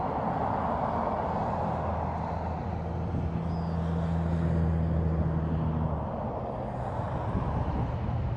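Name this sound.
jet engine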